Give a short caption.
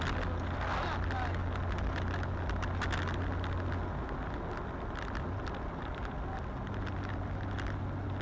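Car engine running as the car drives along an open road.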